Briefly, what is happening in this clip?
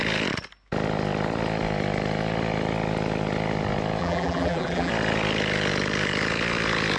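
Echo CS-2511TES top-handle two-stroke chainsaw revving up and down several times and cutting through the trunk, its pitch wavering under load. Between cuts it drops back to a steady lower speed.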